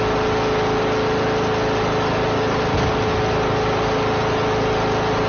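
Ride-on lawn tractor engine running at a steady speed, its pitch holding level, with a single click about three seconds in.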